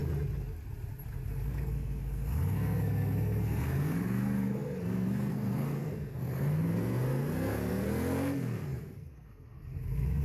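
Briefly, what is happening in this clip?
Rock buggy's engine revving loud in repeated bursts, pitch rising and falling, as its tyres spin and claw up a steep rocky ledge.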